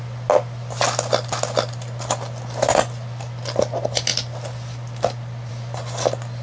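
A clear plastic jar of crumbly red play sand being handled and tilted: scattered sharp clicks and short crackling rustles, the loudest about two and a half seconds in, over a steady low hum.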